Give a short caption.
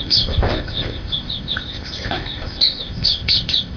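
A caged flock of pleci auriventer (Hume's white-eyes) calling: a dense stream of short, high chirps throughout.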